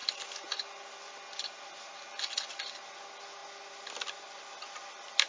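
Fine paint brush bristles scratching against the bobbin-area parts of a Brother Innovis 900D sewing machine, brushing out lint and dust, in several short scratchy strokes. A sharper click comes near the end.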